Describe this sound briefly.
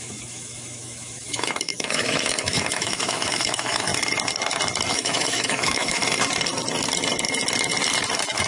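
Small motor of a toy mouse whirring with rapid clicking as it runs across the floor.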